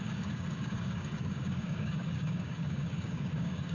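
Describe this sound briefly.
Rice combine harvester's engine running steadily as it works the paddy, a constant low rumble.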